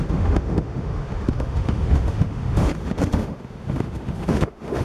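Wind buffeting the camera microphone: a heavy low rumble with short crackling gusts, dropping away briefly near the end.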